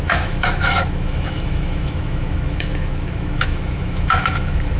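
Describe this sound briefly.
Spoon tapping and scraping against a metal baking pan while spreading a mashed topping: irregular clicks and knocks.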